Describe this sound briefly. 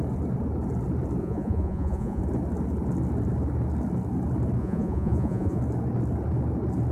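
Bombardier Dash 8-100 twin turboprop in cruise or descent, heard inside the passenger cabin: a loud, steady propeller and engine drone, a low hum with steady tones under a rushing noise.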